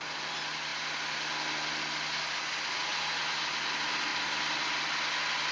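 John Deere 6250R tractor's six-cylinder diesel engine working under load while pulling a plough: a steady engine hum under a hissing wash of noise. It cuts in abruptly just after the start, then slowly grows louder as the tractor comes closer.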